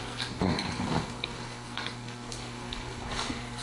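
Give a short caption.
Close-miked chewing of fried chicken sandwiches: wet mouth smacks and small crunchy clicks.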